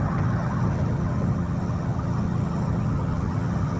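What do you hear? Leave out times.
Komatsu PC200LC-8 excavator's diesel engine running steadily under hydraulic load as the boom and arm are raised and lowered, with a couple of brief knocks from the working gear.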